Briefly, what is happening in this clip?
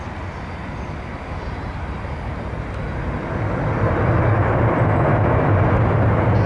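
Airbus A319 jet airliner rolling out after touchdown.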